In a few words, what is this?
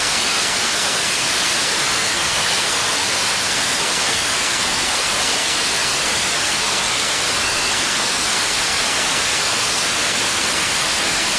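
rocket engine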